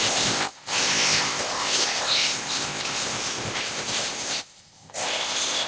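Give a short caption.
Compressed-air spray gun hissing in long blasts over an engine bay.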